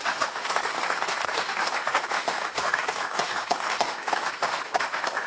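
Audience applauding: many people clapping at once, thinning slightly near the end.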